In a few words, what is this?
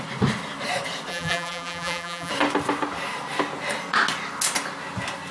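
clicks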